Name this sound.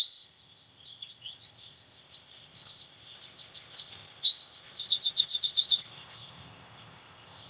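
bird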